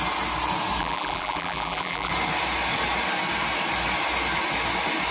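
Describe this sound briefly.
Hair dryer running steadily, blowing air as she dries her hair.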